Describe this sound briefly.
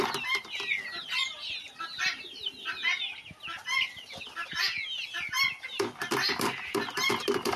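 A flock of Sonali chickens clucking and calling over one another.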